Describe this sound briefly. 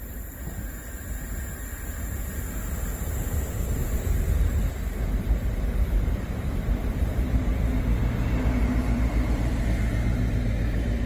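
Loco-hauled passenger train of InterCity coaches passing.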